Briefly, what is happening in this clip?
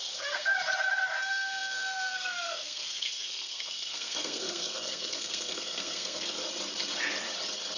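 Tap water running steadily into a steel sink as a chicken carcass is rinsed under it.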